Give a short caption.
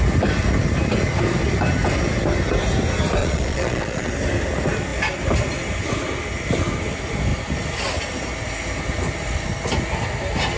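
A vintage interurban rail car rolling past with a low rumble and wheel clicks.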